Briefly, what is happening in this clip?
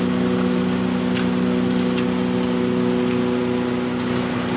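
Zinc and aluminium grinding machine (pulverizer) running steadily: a constant motor hum over a noisy grinding rush.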